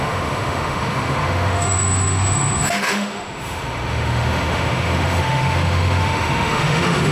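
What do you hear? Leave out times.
Fire engines' diesel engines running.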